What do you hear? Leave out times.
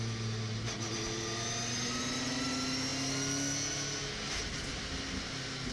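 Racing pickup truck's engine heard from inside the cab at race pace, its pitch rising and falling with gear changes and corners.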